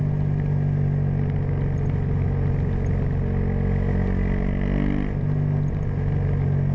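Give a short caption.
Aprilia SX 125's single-cylinder four-stroke engine through an Arrow Thunder slip-on with dB-killer and Arrow racing header, pulling under load. Its pitch climbs and drops sharply several times at upshifts.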